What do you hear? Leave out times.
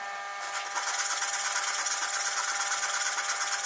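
Proxxon long-neck angle grinder running with a steady whine, its sanding disc grinding into a wooden hull block in four loud passes. Between the passes only the motor's whine is heard.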